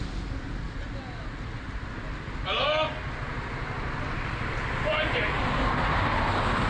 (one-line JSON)
{"title": "鐵砧山中山路站, Taichung City - next to the Bus station", "date": "2017-10-09 21:30:00", "description": "Bus station next to the home, Being barbecued, Traffic sound, Binaural recordings, Sony PCM D100+ Soundman OKM II", "latitude": "24.36", "longitude": "120.64", "altitude": "57", "timezone": "Asia/Taipei"}